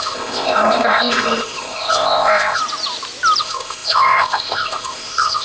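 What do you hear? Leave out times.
Domestic hen clucking.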